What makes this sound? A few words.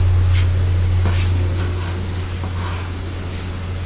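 knife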